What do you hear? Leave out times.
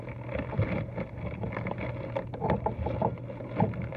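Phone microphone being handled and brushed by an arm and clothing: irregular rustles, scrapes and knocks over a steady low hum.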